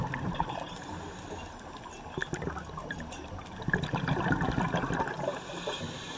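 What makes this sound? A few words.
scuba bubbles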